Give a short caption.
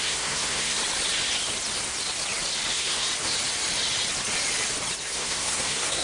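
A small grinder with a cut-off wheel running and cutting through the rusty steel of a truck roof panel.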